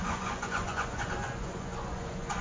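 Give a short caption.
A faint, steady low-pitched hum.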